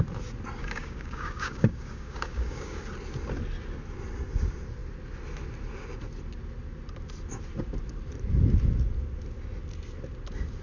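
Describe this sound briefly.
Scattered clicks, knocks and scrapes as a loosened steering column and its trim are shifted by hand.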